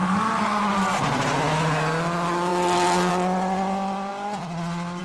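A 2.0-litre turbocharged four-cylinder World Rally Car engine running hard as the rally car passes on a gravel stage. The engine pitch rises just after the start, then steps down about a second in and again near the end, holding high in between.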